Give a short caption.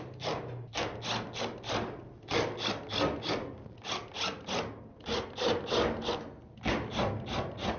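Phillips screwdriver turning out screws from a dryer's sheet-metal rear panel.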